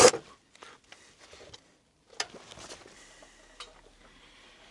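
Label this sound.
cable handling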